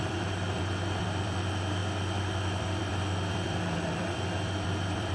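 Koolen electric mini chopper running at a steady pitch, its motor and blades grinding boiled chickpeas and sesame into a fine hummus paste.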